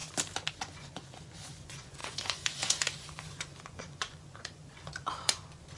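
Soft plastic packet of makeup-remover wipes crinkling and crackling as it is handled and opened, with many small sharp crackles that are busiest around the middle and a sharper click near the end.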